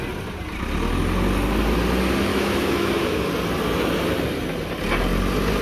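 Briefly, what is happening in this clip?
JCB 3DX backhoe loader's diesel engine working under load while the front bucket pushes and levels soil.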